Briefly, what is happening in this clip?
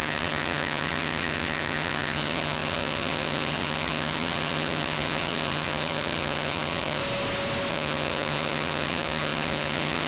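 A-10 Thunderbolt II's twin TF34 turbofan engines running on the ground.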